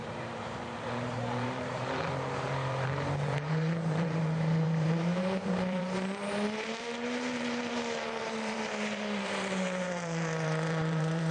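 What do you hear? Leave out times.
Diesel pickup truck's engine at full throttle pulling a weight-transfer sled.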